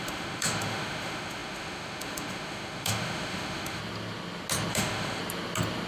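Computer keyboard keys being pressed as code is typed: about six separate sharp clicks with pauses between them, over a faint steady hum.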